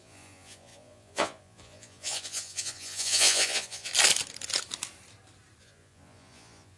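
A trading-card pack wrapper being torn open and crinkled by hand: one sharp click about one and a half seconds in, then a flurry of tearing and crinkling from about two to five seconds in.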